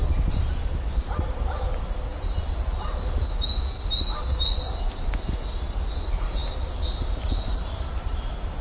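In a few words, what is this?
songbird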